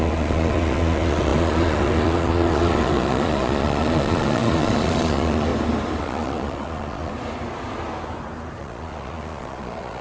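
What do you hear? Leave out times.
Heavy vehicles passing on the highway.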